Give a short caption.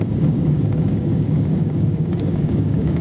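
Steady low rumble inside the cabin of a Boeing 777-300ER taxiing after landing, its GE90 engines running at idle.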